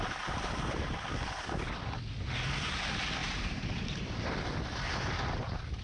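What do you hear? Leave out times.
Wind blowing across a GoPro's microphone: a heavy, uneven low rumble with stretches of brighter hiss as the gusts rise and fall.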